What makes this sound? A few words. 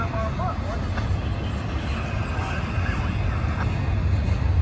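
freight train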